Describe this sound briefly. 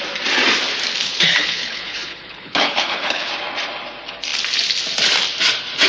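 Rocks and loose rubble scraping and clattering as they are shifted by hand, with irregular sharp knocks over a steady gritty rustle.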